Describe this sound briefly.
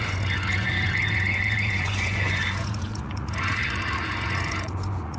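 Wind rumbling steadily on the microphone while a fishing reel is wound in.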